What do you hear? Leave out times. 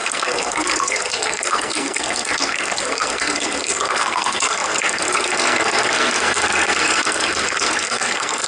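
A thin stream of water falling into a shallow ceramic water bowl: a steady trickle and splash of many small drips on the water surface.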